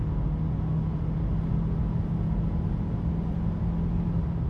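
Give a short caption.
Mazda CX-3's four-cylinder engine under full-throttle acceleration, heard from inside the cabin, its revs rising and dropping at each upshift of the six-speed automatic.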